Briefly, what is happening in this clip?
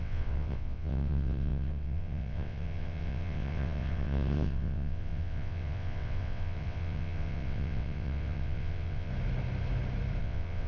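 Motorcycle engine running steadily under way, with a constant rush of wind and road noise.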